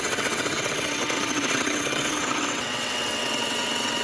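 Electric hand mixer running steadily, its beaters whipping egg whites and sugar into meringue toward stiff peaks. About three seconds in, the motor's hum drops a little in pitch and a thin higher whine joins it.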